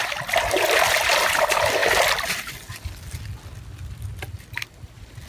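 Water splashing and trickling for about three seconds, then fading; a few faint clicks follow.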